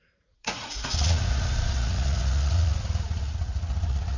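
Motorcycle engine starting suddenly about half a second in, then running steadily with a strong low rumble.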